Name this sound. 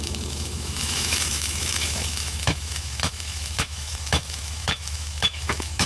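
hammer on anvil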